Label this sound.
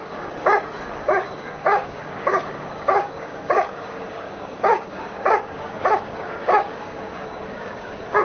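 dog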